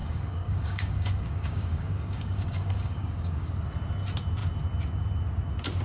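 Scattered small metallic clicks and taps as diesel fuel injectors and their hold-down clamp are worked into place on a VW 1.6 TDI engine, over a steady low hum. The sharpest click comes about five and a half seconds in.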